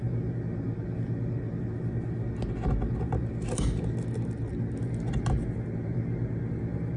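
Tabby cat moving in a cardboard box and mouthing its rim: a few soft cardboard scrapes and taps, with one sharp click just under four seconds in, over a steady low hum.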